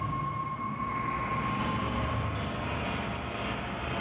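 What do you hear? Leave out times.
Low, steady rumbling noise, like a passing train.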